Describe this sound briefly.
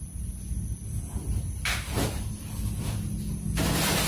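Camping gear being unpacked from a black fabric bag: a few short knocks and rustles.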